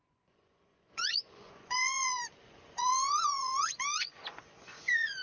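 Soft plastic pumpkin squeaky toys squealing as a car tyre rolls over and flattens them, air forced out of their squeakers: about five loud squeaks, the last one long and falling in pitch.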